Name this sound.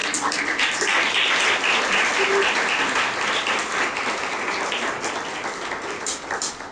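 applause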